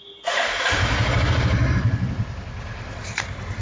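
2024 Royal Enfield Bullet 350's 349 cc single-cylinder engine started on the button, catching about half a second in, running up briefly and then settling to a steady idle through the exhaust. A single sharp click sounds near the end.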